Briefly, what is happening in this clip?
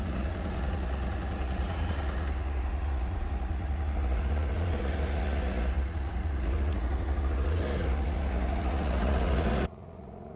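Yamaha R1 inline-four with a Scorpion decat mid-pipe, loud and steady at idle.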